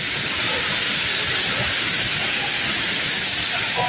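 A steady, loud hiss of noise with no distinct knocks or bangs standing out.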